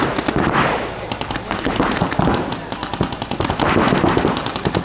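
Paintball markers firing rapid strings of shots, many pops a second.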